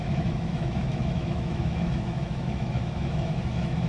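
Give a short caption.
A steady low mechanical hum at a constant pitch, like a running motor.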